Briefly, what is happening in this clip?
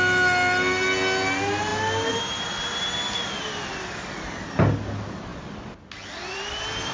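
Compact trim router cutting an edge profile in a wooden box.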